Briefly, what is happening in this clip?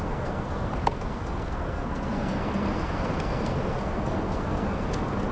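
Steady low rumble of road traffic crossing the causeway bridge deck overhead.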